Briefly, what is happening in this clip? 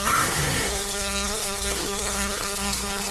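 Steady electrical hum with a dense buzz of evenly spaced overtones.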